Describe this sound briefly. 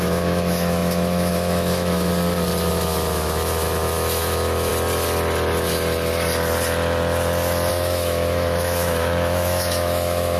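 Backpack brush cutter's small engine running at a steady high speed while it cuts tall grass.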